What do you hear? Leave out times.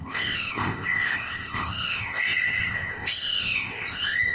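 A litter of young kittens meowing over and over, many short, high-pitched mews overlapping.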